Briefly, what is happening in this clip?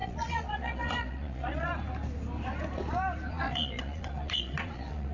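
Several voices shouting and calling out over a steady low hum, with a few sharp smacks.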